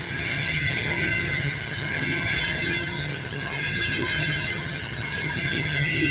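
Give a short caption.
Russian Railways passenger coaches passing close at speed.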